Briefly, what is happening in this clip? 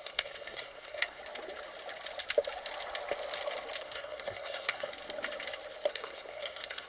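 Underwater sound picked up by a submerged camera: a steady hiss laced with a dense, faint crackle of tiny clicks.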